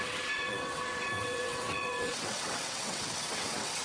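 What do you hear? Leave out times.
1909 steam locomotive at work: a steam whistle sounding over hissing steam.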